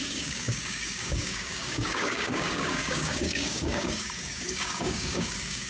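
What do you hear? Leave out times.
Kitchen tap running into a stainless steel bowl in a sink as a whole raw chicken is rinsed by hand.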